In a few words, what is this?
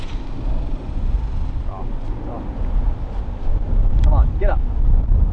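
golf club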